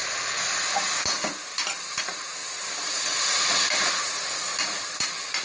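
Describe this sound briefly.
Chopped onions and tomatoes sizzling in hot oil in a pressure cooker while a steel ladle stirs them.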